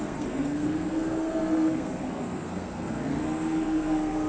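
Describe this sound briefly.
Cattle lowing in long drawn-out moos, several in a row, over the steady noise of barn fans.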